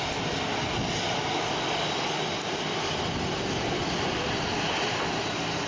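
Boeing 737 airliner's jet engines running loud and steady as it rolls at speed along a wet runway, a continuous even rush of engine noise.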